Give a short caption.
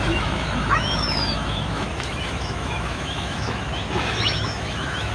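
Outdoor rural ambience: many birds chirping and calling in short scattered notes over a steady low background noise.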